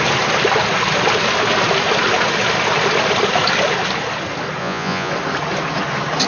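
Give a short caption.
Muddy water running steadily down a plastic-lined wooden sluice box and spilling over a carpet mat, fed by a hose.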